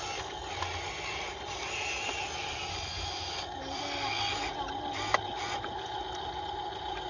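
Radio-controlled toy dump trucks' small electric motors and plastic gearboxes whirring and grinding steadily as they drive over mud, with one sharp click about five and a half seconds in.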